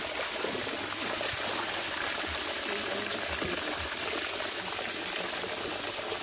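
A thin stream of water pouring steadily over the edge of an earthen bank and splashing down onto wet mud below.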